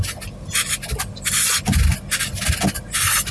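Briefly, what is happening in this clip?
Short scraping and rubbing strokes of tools and fingers working on a circuit board inside a metal case, with a few dull knocks.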